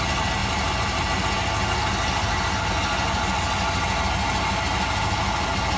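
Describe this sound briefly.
Chevrolet Tahoe's V8 idling steadily, heard up close under the truck at the exhaust joint between the catalytic converter and the muffler. The joint has just been resealed with two gaskets and copper gasket sealant and shows no leak.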